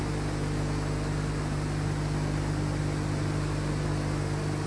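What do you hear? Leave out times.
Steady electrical hum over an even hiss, with no sounds of chopping or other work.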